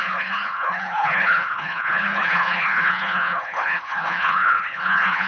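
A flock of domestic geese honking at feeding time, many calls overlapping without a break.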